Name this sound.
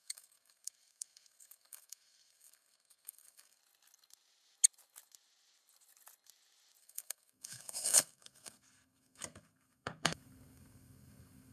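welding arc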